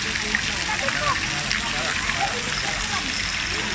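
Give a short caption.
Steady hiss of water spraying from splash-pad jets onto a wet play surface, with children's voices and calls mixed in.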